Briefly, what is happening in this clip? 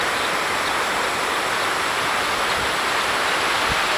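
A steady, even hiss of outdoor ambience with no distinct events.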